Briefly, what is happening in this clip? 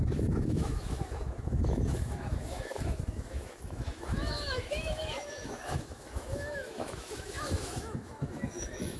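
Distant children's voices calling out across the park.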